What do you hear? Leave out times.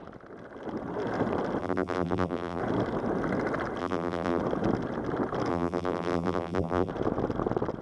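Wind rushing over the microphone of a camera on a moving bicycle, mixed with tyre noise on the trail surface.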